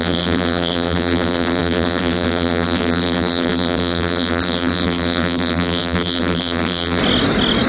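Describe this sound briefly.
Insects chirring in repeated trains of rapid pulses, over a steady outdoor hiss.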